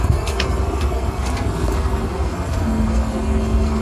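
Steady low rumble of airliner cabin noise. A steady hum comes in about three seconds in, and there are scattered light clicks and knocks.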